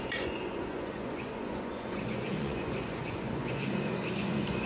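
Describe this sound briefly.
Tacos frying in oil on a non-stick tawa, with a steel spoon clicking against the pan a couple of times, while birds chirp throughout.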